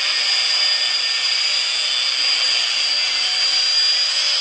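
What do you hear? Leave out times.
Angle grinder with a thin cut-off disc cutting through rusty steel flat bar: a steady high whine with the hiss of the cut.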